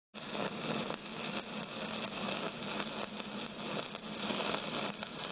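Electric welding arc: a steady crackling hiss over a constant low buzz, starting abruptly under half a second in.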